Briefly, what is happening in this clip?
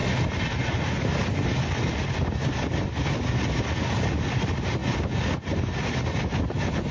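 Steady rumble and rush of a moving express train heard from inside a passenger coach by the window: wheels running on the rails with wind noise, unbroken throughout.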